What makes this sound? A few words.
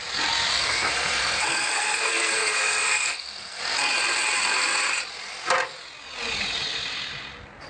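angle grinder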